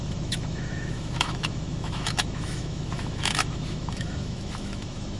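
Steady low hum of a car's running engine heard inside the cabin, with a few short clicks and scrapes from a plastic fork in a foam takeout container.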